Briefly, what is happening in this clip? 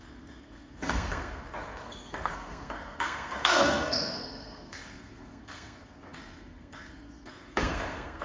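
Celluloid-type table tennis ball being hit back and forth in a practice rally.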